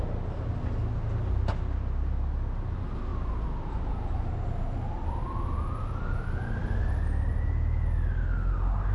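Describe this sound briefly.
Steady low rumble of a car driving through city traffic.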